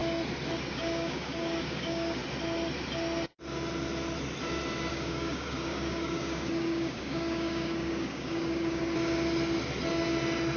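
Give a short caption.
Longer Ray5 10 W laser engraver raster-engraving: a steady fan hum under the stepper motors' whine, which switches on and off in short pulses as the head sweeps back and forth.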